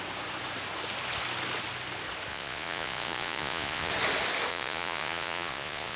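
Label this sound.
rushing noise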